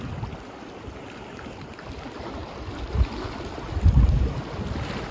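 Wind over choppy lake water with small waves washing against shoreline rocks, and gusts buffeting the microphone about three and four seconds in.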